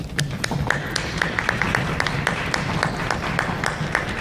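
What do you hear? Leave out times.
A few people applauding.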